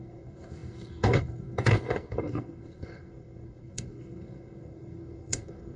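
Flush cutters snipping component leads off a small circuit board: a handful of sharp clicks, the loudest about a half, one and a half and five and a half seconds in.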